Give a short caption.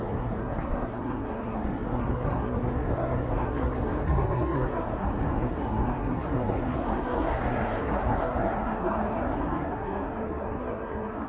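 Motorcycle engine running as the bike rides through city traffic, its pitch shifting as it slows and speeds up.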